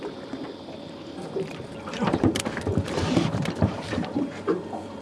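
A sharp knock about two and a half seconds in, followed by a second or so of smaller knocks and rustling: a freshly caught tailor dropped onto a boat's carpeted deck and flapping.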